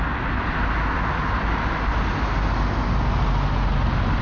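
Road traffic: a car driving round a roundabout, a steady rush of tyre and engine noise with a low rumble beneath.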